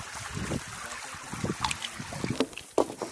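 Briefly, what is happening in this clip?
Shallow stream water running over rock, with wind on the microphone.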